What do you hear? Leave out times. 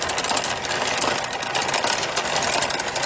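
Tinplate toy steam engine, Ferris wheel and model workshop machines all turning together on pulleys and belts, driven by a hand crank rather than steam: a steady, fast clattering rattle of many small moving parts.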